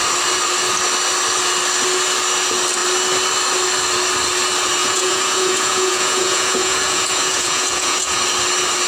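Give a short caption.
Electric hand mixer running steadily, its beaters whipping chilled whipping cream in a metal bowl: a constant motor whine with no change in speed.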